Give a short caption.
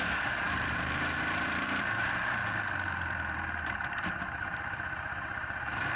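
Yamaha XT225's single-cylinder four-stroke engine running at road speed, its pitch climbing and dropping in steps through gear changes, under loud wind rush on a camera mounted by the front wheel.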